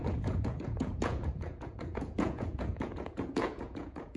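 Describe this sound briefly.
Tap shoes striking portable wooden tap boards in quick, rhythmic footwork: a dense run of sharp clicks and taps with stronger accents.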